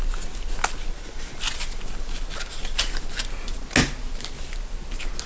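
Trading cards being handled: slid, flicked through and laid down, giving scattered light ticks, with one sharper click about three and a half seconds in.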